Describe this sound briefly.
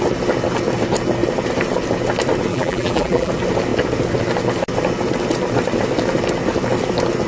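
Milky gukbap broth boiling hard in a hot earthenware ttukbaegi: steady, dense bubbling with many fine pops.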